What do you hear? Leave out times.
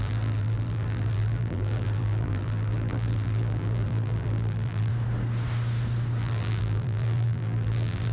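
Steady low hum of a motorboat engine under wind buffeting on the microphone.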